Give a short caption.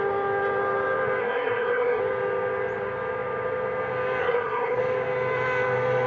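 Racing hydroplane engine running at high revs as the boat speeds past, a steady high-pitched whine whose pitch drifts slowly.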